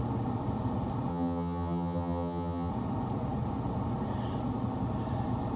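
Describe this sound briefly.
Steady low motor drone.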